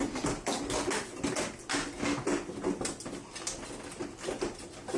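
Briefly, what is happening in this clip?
Plastic front panel of a Bosch dishwasher door being pried loose: a run of small clicks and knocks as it comes free of its clips.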